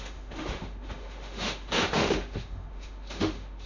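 Packaging being handled in a large cardboard box: cardboard and plastic wrapping rustling and bumping in several short bursts, the loudest about two seconds in.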